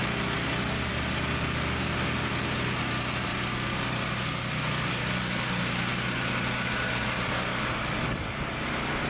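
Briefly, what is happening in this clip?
Container delivery truck's engine running steadily.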